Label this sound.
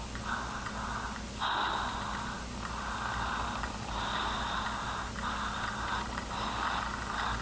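breathing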